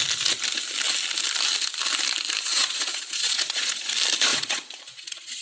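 Plastic bubble wrap crinkling and crackling without a break as hands pull it off a small package, easing off near the end.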